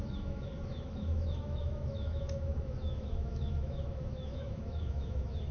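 A single sharp metallic click about two seconds in, from a hand tool on the parts of a spinning reel being dismantled by hand. Behind it runs a steady low hum and a high chirping call that repeats two to three times a second.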